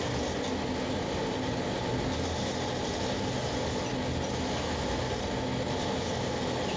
Soundscapes > Urban
Blacksmith nearby 1
Furnace noise. Grinding. Hammering. The blacksmith instructs his apprentice. Some birdsong in the background.
soundscape, ambience, field-recording, blacksmith